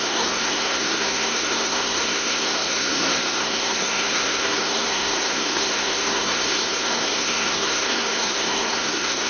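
Steady hiss of a high-pressure water stream from a fire hose nozzle, over the steady running of the fire skid's pump engine and the Yanmar YT359C tractor's diesel.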